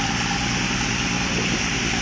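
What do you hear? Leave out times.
Car engines running and a steady hiss of tyres on a rain-wet street, heard from the open bed of a pickup truck.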